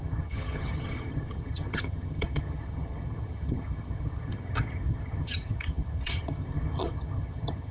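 Tiny glass jars with cork stoppers clicking and tapping against a thin metal tray and each other as they are handled and set down: a scattering of light, separate clicks, the loudest a little after six seconds and again at seven, with a brief soft rustle near the start.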